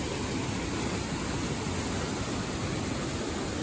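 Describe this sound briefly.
Whitewater mountain stream cascading over boulders: a loud, steady rush of water.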